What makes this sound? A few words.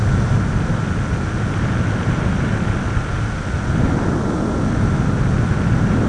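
wind noise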